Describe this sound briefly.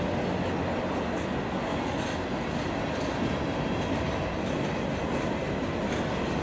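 Freight train cars rolling past: covered hoppers, a tank car and high-sided trash gondolas, their steel wheels clacking on the rails in a steady rumble with scattered sharp clicks.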